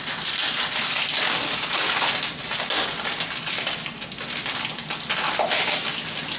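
Clear plastic trading-card packaging crinkling and rustling as football cards are handled and pulled from a stack, with a few sharp snaps and clicks.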